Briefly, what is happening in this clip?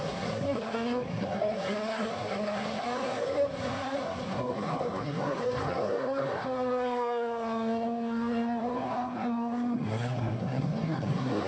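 Engines of several six-cylinder demolition derby cars, revving up and falling back over and over as the cars drive and ram, with a few knocks of cars hitting each other.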